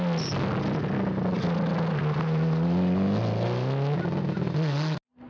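Rally car engine revving hard as the car passes at speed, its pitch climbing and dropping several times through gear changes. The sound cuts off abruptly near the end and gives way to a quieter, steady engine note.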